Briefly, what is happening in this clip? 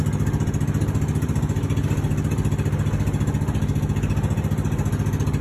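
Motorised outrigger boat's (bangka's) engine running steadily at cruising speed: a loud, even, low drone with a fast regular pulse, and a steady hiss above it.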